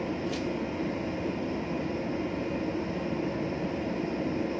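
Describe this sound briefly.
Steady, even mechanical drone of a ship's machinery and ventilation, heard on the open deck.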